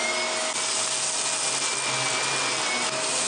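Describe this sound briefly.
Shark upright vacuum cleaner running continuously while it is pushed back and forth over carpet. It gives a steady whine with a higher whine that wavers slightly, over a rushing hiss that swells and fades with the strokes.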